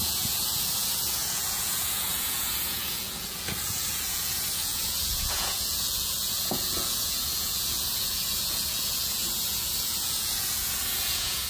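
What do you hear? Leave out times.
Garden hose spray nozzle hissing steadily as its water jet hits a scuba tank and the wet concrete, rinsing off paint remover, with a few brief clicks along the way.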